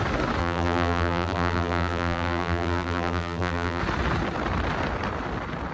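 Wind rushing over the microphone of a Yamaha MT-15 motorcycle on the move, mixed with engine and road noise, easing slightly near the end.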